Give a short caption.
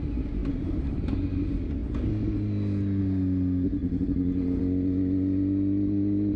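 BMW S1000RR's inline-four engine running at road speed, with wind rushing past the helmet.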